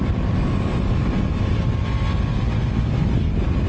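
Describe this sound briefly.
Motorcycle engine under way with steady wind rush: the engine eases off briefly.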